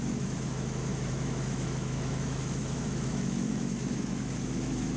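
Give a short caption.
Old Grillo ride-on mower's engine running steadily under load while cutting long grass.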